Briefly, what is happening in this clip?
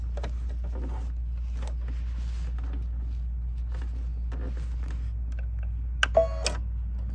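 Sewing machine stitching a seam through layered fabric in short runs.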